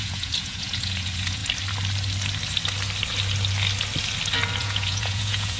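Battered tempura deep-frying in hot cooking oil: a dense, steady crackling sizzle full of small pops, with a low hum underneath.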